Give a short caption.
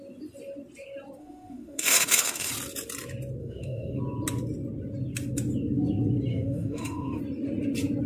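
Steel mason's trowel scraping and clinking against a metal pan of cement mortar and concrete blocks as blocks are laid.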